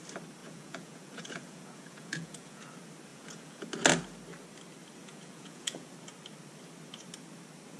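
Small, scattered clicks and taps of plastic wire connectors being handled and plugged onto a circuit board, with one louder knock about four seconds in.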